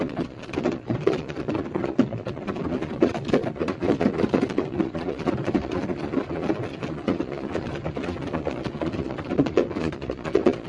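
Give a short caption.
Rain falling on a car, heard from inside the closed cabin: a dense, uneven patter of drops over a low steady hiss.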